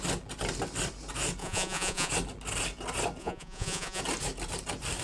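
Raw peeled beetroot grated on the coarse side of a metal hand grater, in repeated rasping strokes about two to three a second.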